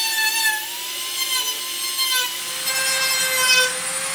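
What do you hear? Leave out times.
Handheld rotary tool cutting through plastic pillar trim.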